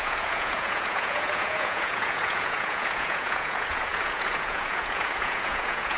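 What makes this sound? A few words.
audience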